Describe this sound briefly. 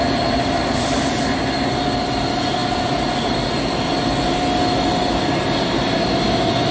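Hankook PROTEC-9NC CNC lathe running as it turns a stainless steel roll: a steady whine over even machine noise.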